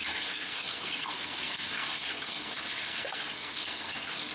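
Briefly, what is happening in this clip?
Pork and vegetables stir-frying in sesame oil in a pan.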